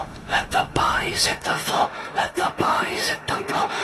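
A person whispering in short phrases, quietly.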